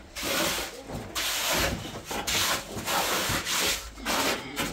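A steel trowel or float scraping and rubbing across a cement floor surface in repeated strokes, about two a second, smoothing the fresh cement finish.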